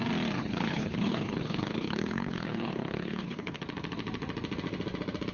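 Small racing motorcycle engine revving, its pitch rising and falling in blips. About three seconds in it drops back to a steadier, quieter running.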